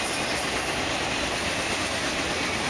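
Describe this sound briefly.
Mixed freight train's cars rolling past close by at about 60 mph: a steady, loud rush of steel wheels on rail.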